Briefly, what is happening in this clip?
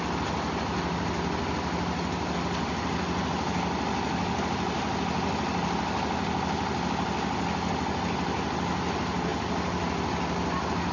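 Small engine-driven rice mill running steadily and loudly.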